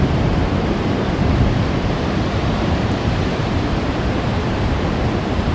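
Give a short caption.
Ocean surf breaking and washing up a beach.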